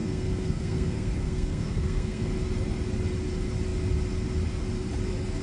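Cabin noise inside a Boeing 767-400ER rolling out after touchdown, slowing and turning off the runway: a steady low rumble with a steady hum.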